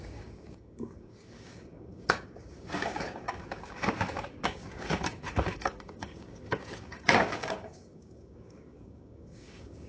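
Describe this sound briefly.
Plastic and cardboard packaging being handled.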